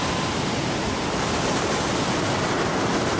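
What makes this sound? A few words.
ocean surf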